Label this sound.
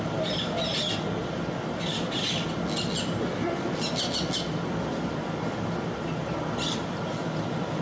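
bird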